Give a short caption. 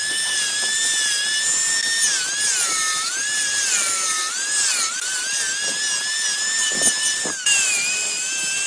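Angle grinder running at high speed against wood, a high-pitched whine that repeatedly dips and recovers in pitch as the disc bites and is eased off.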